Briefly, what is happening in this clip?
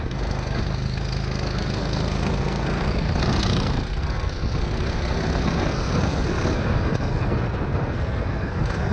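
Go-kart engine running at racing speed, heard from a camera mounted on the kart, with a steady rush of wind and track noise.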